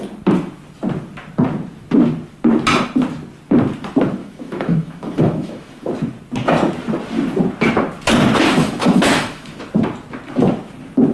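A run of irregular knocks, thuds and rustles, as of movement about a wooden-floored room. The sounds grow busier and louder from about six and a half seconds in to about nine and a half seconds in.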